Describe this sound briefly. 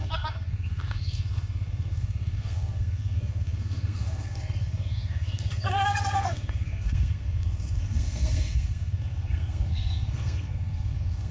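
Young goats bleating now and then, with short high calls.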